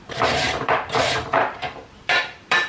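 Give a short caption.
Kitchen knife cutting a carrot on a wooden cutting board: a quick run of cuts.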